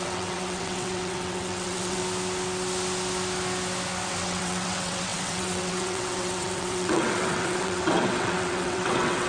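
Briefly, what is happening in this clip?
Ride-on floor scrubber running as it scrubs: a steady motor hum under an even hiss.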